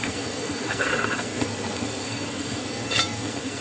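A steady hiss in the background, with brief metal clicks about a second in and again near three seconds from hands working the shaft and pulley of a homemade generator.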